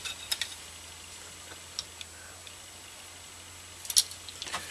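Light clicks and metallic taps of small hand tools and a metal disc being handled at a bench vice, over a steady low hum. A cluster of sharper taps and clatter comes near the end.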